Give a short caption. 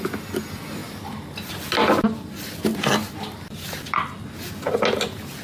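Wooden blocks being handled and set down on a plastic-covered plywood board: scattered, irregular light knocks and clacks.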